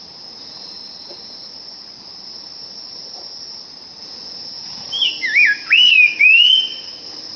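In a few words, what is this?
wren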